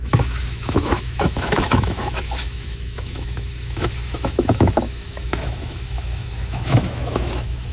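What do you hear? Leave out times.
Packaged children's activity books, game boxes and sticker packs handled on a store shelf: irregular crinkling of plastic packaging, scraping and tapping of cardboard as items are pulled out of and pushed back into their display boxes, over a steady low hum.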